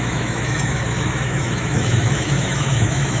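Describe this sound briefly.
Bathroom tap running steadily while hands splash water on the face to rinse off a sugar scrub.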